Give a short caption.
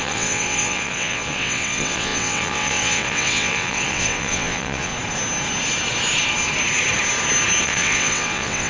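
Helicopter running, loud and steady: the dense noise of its rotor and engine with a high whine held at one pitch.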